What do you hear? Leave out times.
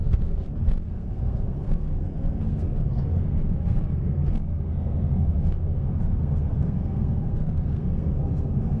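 Bus driving, its engine and road noise making a steady low rumble.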